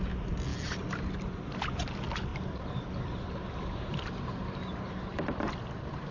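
Hooked sheepshead thrashing and splashing at the surface beside a kayak, with scattered short splashes and knocks and a louder pair about five and a half seconds in as it is taken by hand, over a steady low rumble.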